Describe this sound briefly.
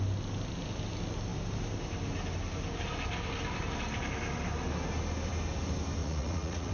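Fire engine running steadily as it pumps water to a hose line, with the hiss of the hose stream spraying onto pavement. The steady low drone is under it throughout.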